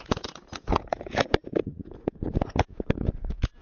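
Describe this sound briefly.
Handling noise from the hand-held camera: a fast, irregular run of sharp clicks, knocks and rubbing as fingers move over the device.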